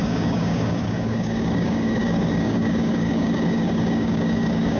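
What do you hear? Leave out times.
Steady cabin noise inside an Airbus A330-300 airliner: an even low hum with a faint high whine running over it.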